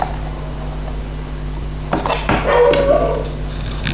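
Light clicks and taps of a small bolt being fitted by hand into the controller board's mount on the acrylic frame, over a steady low hum. About three seconds in, a brief wavering whine is the loudest sound.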